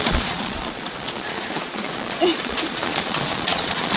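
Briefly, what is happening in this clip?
Hail falling hard on a car's raised boot lid: a dense hiss of hits with sharp clicks of single stones.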